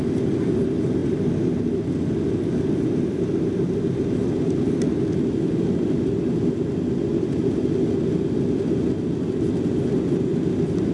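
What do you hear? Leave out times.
Boeing jet airliner in flight, its engines and the airflow heard from inside the passenger cabin as a steady, deep rumble.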